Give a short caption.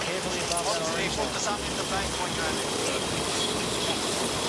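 Onboard sound of an AC75 foiling racing yacht at speed: a steady rush of wind and water with a continuous humming tone, and crew voices talking over it.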